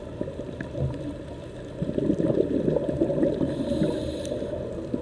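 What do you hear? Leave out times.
Scuba diver breathing through a regulator underwater: several long bubbling exhalations, each with a brief hissing inhalation between them.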